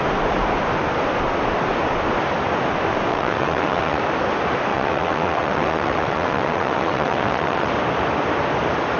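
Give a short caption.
Stream water rushing over a low rocky ledge in a small cascade.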